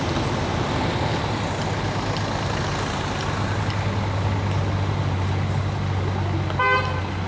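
Street traffic: a vehicle engine running with a steady low hum, and a single short horn toot about six and a half seconds in.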